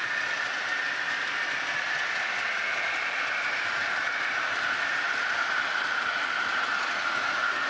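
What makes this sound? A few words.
model train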